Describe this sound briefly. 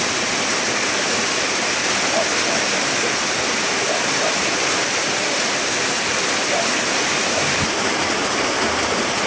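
Steady rain falling on garden foliage, an even hiss with no break.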